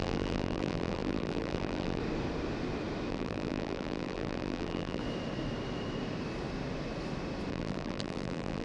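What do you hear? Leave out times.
Interior ride noise of an R160 subway car: a steady rumble and rush of the car rolling on the rails through a station, with a faint high whine that steps up and down in pitch.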